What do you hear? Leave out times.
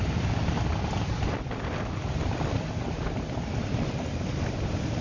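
A continuous procession of cruiser and touring motorcycles riding past, their engines running together in a steady low sound that swells and dips as bikes go by, with wind noise on the microphone.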